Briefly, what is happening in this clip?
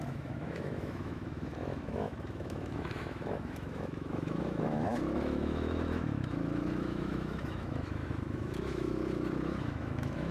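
Dirt bike engines running on a trail ride, the revs rising and falling with the throttle, with scattered short knocks and scrapes.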